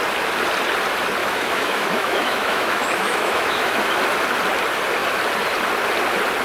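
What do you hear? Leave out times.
Fast-flowing river rushing over shallows and around fallen branches: a steady, full rush of water. A few faint, short high bird chirps come through it now and then.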